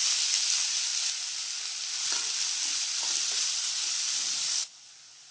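Freshly added chopped onions sizzling steadily in hot oil in a kadai as they are stirred with a spatula. The sizzle cuts off suddenly near the end.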